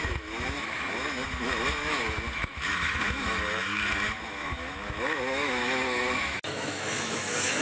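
Dirt bike engine heard from the rider's helmet camera, revving up and down over and over as the rider works the throttle, with heavy low rumble and buffeting on the microphone. About six and a half seconds in it cuts abruptly to a quieter, thinner sound without the engine up close.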